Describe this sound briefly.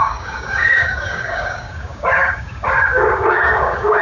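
A dog barking over and over.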